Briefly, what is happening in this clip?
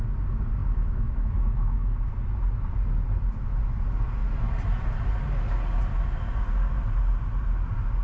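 Car driving through city streets: a steady low rumble of engine and road noise.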